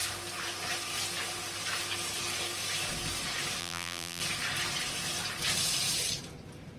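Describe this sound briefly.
Kitchen tap running into a stainless steel sink while soapy hands are rinsed under the stream.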